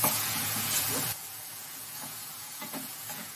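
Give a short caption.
Metal spatula stirring shredded cabbage in a stainless steel pan, with irregular clinks and scrapes against the pan.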